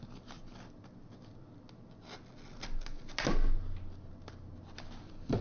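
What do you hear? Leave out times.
A cardboard shipping box and a kraft paper padded mailer being torn open and handled. There is paper crinkling and tearing, with a few knocks on the table.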